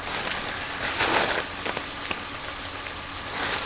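Rushes of breathy, hissing air and crinkling foil from a mylar helium balloon held at the mouth as helium is breathed in from it, with a stronger rush about a second in and another just before the end.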